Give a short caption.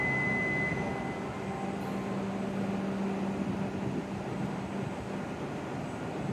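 An E7 series Shinkansen train standing at a station platform: a steady low hum from the stopped train under station ambience.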